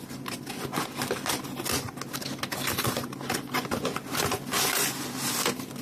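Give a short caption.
Heavily taped cardboard mailer envelope being torn open by hand: irregular sharp rips and crackles of cardboard and packing tape.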